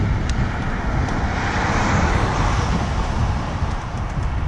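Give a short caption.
Wind rumbling on the microphone.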